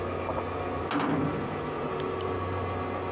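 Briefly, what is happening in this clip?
Hose-reel irrigator with a rain gun in operation.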